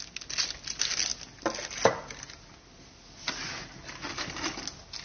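Clear plastic packaging crinkling and rustling as it is handled, in irregular crackles, with a short lull about two and a half seconds in before softer rustling resumes.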